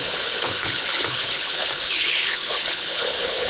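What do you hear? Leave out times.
Kitchen faucet running steadily into a plastic colander as pickled cabbage strips are rinsed and rubbed by hand.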